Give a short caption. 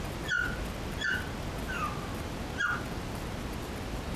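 13-day-old Labrador retriever puppies squeaking and whimpering: about a dozen short, high-pitched squeaks, some falling in pitch.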